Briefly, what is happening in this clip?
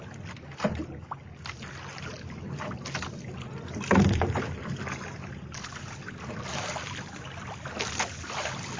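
Steady low drone of an outrigger boat's engine, with water washing along the hull and outrigger and wind on the microphone.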